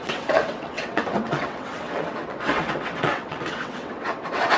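Cardboard box being opened by hand: irregular scrapes and rustles as its flaps and a flat cardboard insert are pulled out and rub against each other.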